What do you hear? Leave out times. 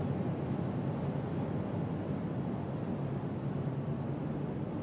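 Steady low rumble of city street noise with a faint hum running under it.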